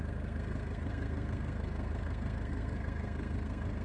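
A vehicle engine idling steadily, a low even hum with a fine regular pulse that does not rise or fall.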